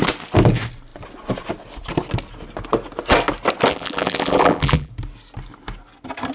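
Clear plastic shrink wrap being torn and crinkled off a trading-card box, in irregular crackling bursts loudest about half a second in and again from about two and a half to four and a half seconds in, with a few sharp knocks as the box is handled.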